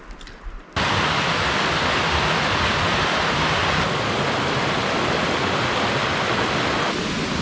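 Small mountain stream cascading over mossy rocks: a steady rush of water that starts abruptly about half a second in.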